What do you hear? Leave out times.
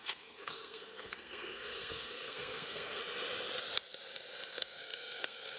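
Lit firework hissing and fizzing.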